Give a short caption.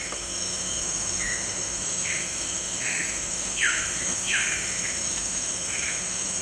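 Tropical forest insects droning steadily at a high pitch.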